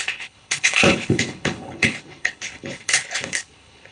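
Long screwdriver clicking and scraping against a tightly wedged part in an airsoft SMG's pistol grip as it is pushed loose: a string of small, sharp clicks, the loudest about a second in.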